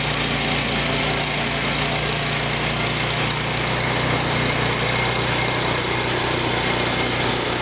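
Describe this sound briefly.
Gasoline engine of a Woodland Mills portable bandsaw mill running steadily while its blade cuts lengthwise through a pine log.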